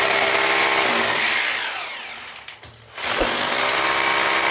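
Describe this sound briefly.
Bosch heavy-duty rotary hammer drill boring into a brick wall with a 16 mm bit, drilling a ring of holes around a marked circle to break through the wall.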